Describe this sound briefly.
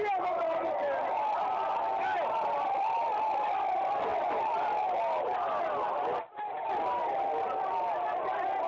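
A dense crowd of many voices shouting and calling over one another.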